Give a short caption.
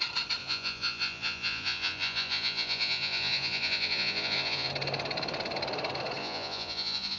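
Roundhouse Jack 0-4-0 live-steam garden railway locomotive running under steam, its exhaust beating in a rapid, even chuff.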